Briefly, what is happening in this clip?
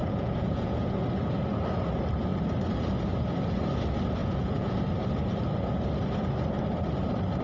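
Steady road and engine noise of a car driving at highway speed, heard from inside the cabin.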